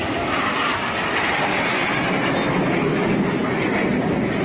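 Jet engines of two military jet aircraft flying overhead: a loud, steady roar that grows slowly louder.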